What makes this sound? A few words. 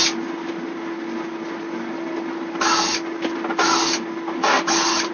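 cordless drill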